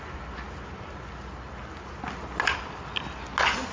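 Wooden baseball bat cracking against a ball in a full swing, one sharp crack about three and a half seconds in. About a second earlier there is a quicker, fainter double knock.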